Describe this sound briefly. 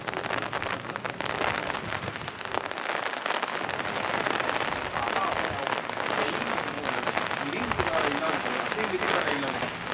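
Steady rain falling on a fabric umbrella overhead, a dense, even spatter of drops.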